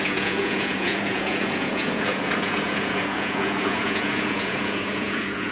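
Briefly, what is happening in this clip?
Bachmann OO gauge Class 56XX tank locomotive model running along the track: the steady hum of its small electric motor.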